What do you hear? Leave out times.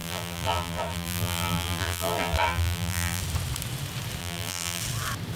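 Sizzling and crackling from chicken roasting over the fire in a barrel drum oven, over a steady low rumble.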